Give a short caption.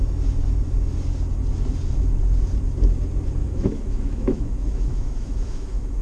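Vehicle driving slowly on snow, heard from inside the cabin: a steady low rumble from the engine and tyres with scattered light knocks and creaks.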